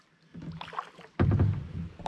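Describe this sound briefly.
Kayak paddling: the paddle blade dipping and splashing at irregular intervals.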